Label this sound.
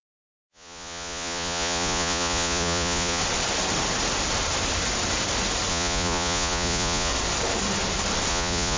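noise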